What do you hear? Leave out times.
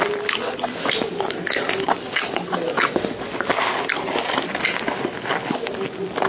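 Close-miked eating: bites into crisp deep-fried chops and battered fritters.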